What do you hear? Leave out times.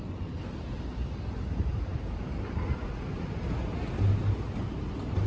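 City street traffic: a steady low rumble of cars and trucks on the road.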